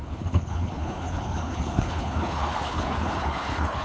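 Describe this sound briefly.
Keikyu Line electric train passing nearby.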